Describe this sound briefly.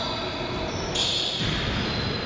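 Basketball game in a sports hall: a steady din of crowd and players, with a ball bouncing on the court.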